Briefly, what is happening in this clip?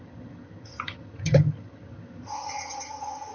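Irregular plastic clicks and taps as keycaps are pried off a mechanical keyboard with a keycap puller.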